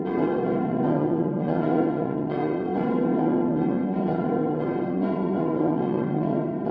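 Full peal of four 1922 cast-steel church bells tuned B, D, E and F-sharp, swinging and striking in an irregular overlapping jumble with the tones ringing on between strikes. The peal is unfavourably voiced: the low B bell stands out clearly, and the D bell has long struck mostly on one side only.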